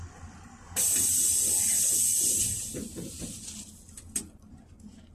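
A sudden loud hiss of compressed air let out by the PAZ-32053 bus's pneumatic system, starting about a second in and dying away over about two seconds, over the low hum of the bus's ZMZ-5234 gas engine. A sharp click a little after the middle.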